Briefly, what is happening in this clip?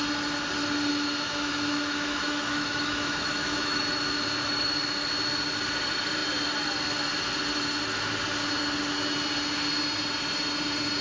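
Boeing 747-400's four jet engines running at low taxi power at close range: a steady rush with several steady whining tones over it.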